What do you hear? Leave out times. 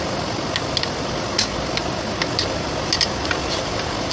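Short, irregular plastic clicks and snaps as a Bluetooth speaker's top cover and rubber ring are pressed and fitted into place by hand.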